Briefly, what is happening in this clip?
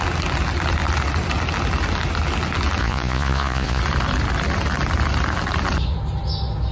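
Outdoor garden ambience with a steady low rumble.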